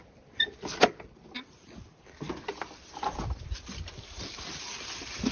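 A rusty sliding bolt on a wooden stable door drawn back with a few metal clicks and a sharp clack about half a second in, then a horse's hooves thudding irregularly on the straw-bedded stable floor.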